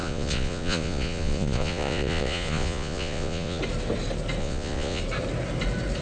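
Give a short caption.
Car-cabin noise at low speed: a steady low engine and road hum with scattered light clicks and rattles.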